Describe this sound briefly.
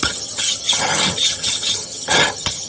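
A flat metal tool scraping and knocking against a brake drum as it is cleaned out.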